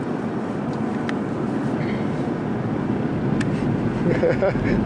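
Steady road and engine noise inside a moving car's cabin. Near the end, an 8-week-old German Shepherd puppy starts whimpering in short, high cries.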